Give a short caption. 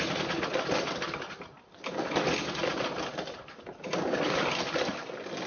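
Briggs & Stratton 35 Classic single-cylinder lawnmower engine pulled over and running roughly in three short surges.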